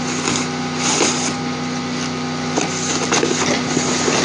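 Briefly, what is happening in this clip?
Cardboard packaging being handled: a cardboard box opened and a smaller box lifted out, with light rustling and scattered taps and knocks.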